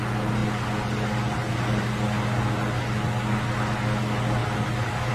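1960s Toastmaster Model 5302 electric fan running, a steady motor hum with the rush of air from its blades.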